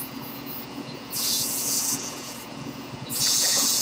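Electric plasma arc lighter firing, a high hiss that comes twice for about a second each.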